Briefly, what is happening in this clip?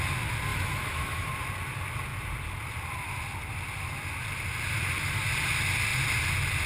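Wind rushing over the microphone of a camera worn by a paraglider pilot in flight.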